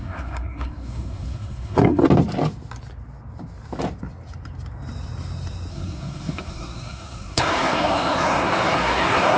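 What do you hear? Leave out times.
Hand-held gas torch burning with a steady hiss as its flame plays on a leather logger boot.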